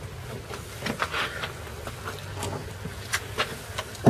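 Light clicks, rustles and knocks of hands and pliers working a rubber vacuum hose back onto its fitting in the engine bay, with a sharp knock right at the start and a louder knock about four seconds in. The engine is off.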